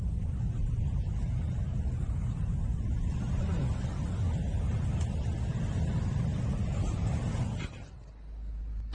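Wind buffeting an action camera's microphone over surf washing on the shore, a loud steady rumble. It drops away suddenly about seven and a half seconds in, leaving a low steady hum.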